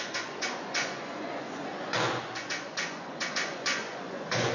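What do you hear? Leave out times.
Long wooden pestles pounding Arabic ice cream (booza) in metal freezer wells: a run of sharp knocks at an uneven pace.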